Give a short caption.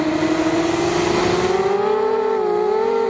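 Racing quadcopter's motors and propellers whining steadily, the pitch wavering up and down as the throttle changes.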